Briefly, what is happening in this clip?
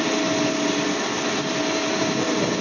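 A CNC vertical machining center (VMC) cutting a steel shaft held on its fourth-axis rotary table under flood coolant: a steady machine noise with several held tones and the spray of coolant.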